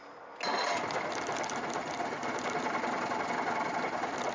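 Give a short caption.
Johnson 25 hp two-stroke outboard running.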